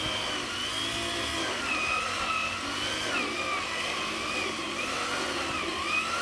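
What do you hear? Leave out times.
Backpack brush cutter's small engine, refitted with a homemade paddy-weeder head, running under load as it churns through tall weeds between rice rows.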